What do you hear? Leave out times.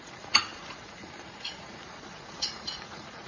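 Canned tuna and bell peppers sizzling in a nonstick skillet.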